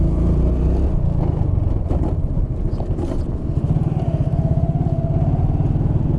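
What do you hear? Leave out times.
Motorcycle engine running as the bike is ridden slowly over a rough, potholed dirt road, heard from the rider's seat.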